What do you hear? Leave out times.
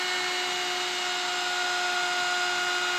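Electric plunge router running at full speed, its bit cutting a relief pattern into a board: a steady high motor whine mixed with cutting noise.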